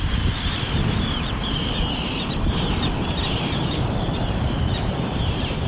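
A nesting seabird colony calling, with many short, high calls overlapping over and over, over a low rumble of wind on the microphone. These are the alarm calls of birds defending their nests and diving at an intruder.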